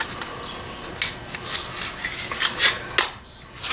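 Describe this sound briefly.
Stiff slot-insulation paper being pushed into the slots of a stripped electric motor stator: irregular short papery scrapes and rubs as each sheet drags through the steel slot.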